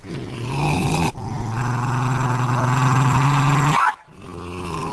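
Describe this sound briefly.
A dog growling and barking.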